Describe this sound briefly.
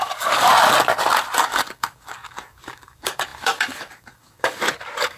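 Rummaging in a tin of small brass SMA coaxial adapters.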